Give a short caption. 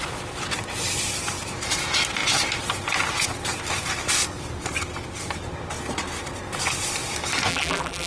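Paper and card rustling and crinkling as a handmade junk journal's twine wrap is unwound and its pages, pockets and tags are handled, with scattered light taps.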